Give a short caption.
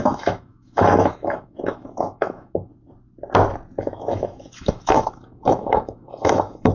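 Close handling noise.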